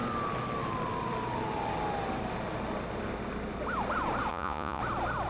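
Siren on a border patrol pickup truck, over the truck's steady running: a long wail slowly winds down in pitch, then about three and a half seconds in it switches to a fast yelp of about three rising-and-falling sweeps a second.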